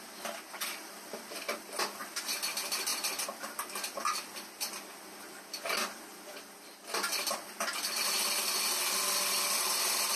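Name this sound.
sewing machine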